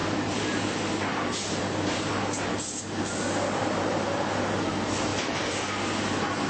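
Textile slitting and cross-cutting machine running, a loud, steady mechanical noise with a constant low hum and a few brief hissy surges about one, two and a half and five seconds in.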